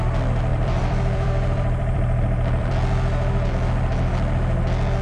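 Hitachi 35U mini excavator's diesel engine running steadily as the bucket digs snow, with a hydraulic whine that slides up and down in pitch as the boom and bucket move.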